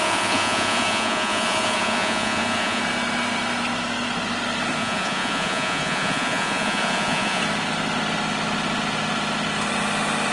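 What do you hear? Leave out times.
Kubota L3301 HST compact tractor's three-cylinder diesel engine running steadily.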